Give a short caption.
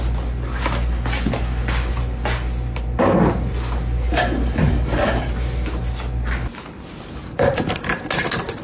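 Glass storage jars and kitchen items being handled.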